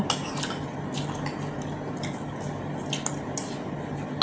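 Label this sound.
cutlery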